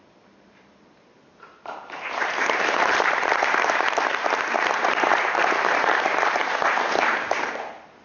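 Audience applauding at the end of a harp piece, starting about one and a half seconds in and stopping about six seconds later.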